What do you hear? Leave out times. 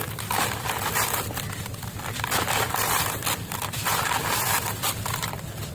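Hands crumbling a dry, gravelly concrete cake: gritty crunching, and loose grit and dust trickling and pattering down, in uneven crackles.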